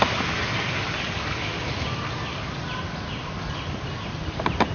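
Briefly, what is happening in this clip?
Outdoor ambience.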